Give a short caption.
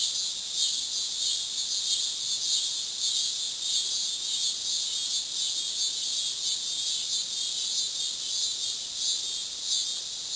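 Steady outdoor chorus of insects, a dense high-pitched shrilling that swells and fades a little but never stops.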